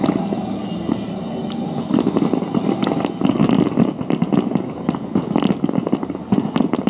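Fireworks starmine barrage: rapid shell bursts going off one after another, thickening about one and a half seconds in into many sharp bangs a second.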